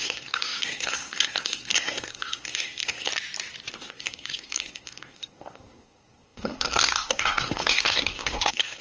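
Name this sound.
plastic wrap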